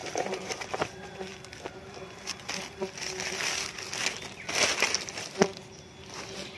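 Plastic sheeting crinkling and rustling in irregular crackles as it is spread over an open wooden stingless-bee box. A short bird chirp comes near the end.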